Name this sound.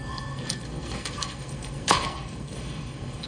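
room tone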